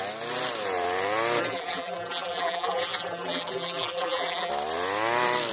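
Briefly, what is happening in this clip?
Alpina Star 55DP petrol brushcutter's two-stroke engine at high revs, its pitch rising and falling as the 3 mm square trimmer line cuts through tall grass with dense ticking.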